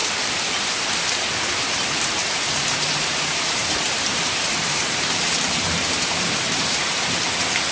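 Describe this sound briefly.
Heavy rain falling steadily, a dense even patter on nearby surfaces.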